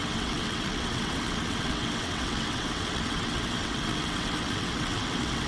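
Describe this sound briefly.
Airliner cabin noise during descent: the steady drone of the engines and rushing air, with a steady high whine over a low rumble, unchanging throughout.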